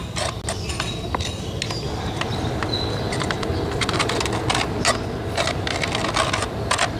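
Irregular metallic clicks and taps of a screwdriver levering a Volvo FM440 truck clutch disc to centre it in the clutch assembly, over a steady low background hum. The taps come more often in the second half.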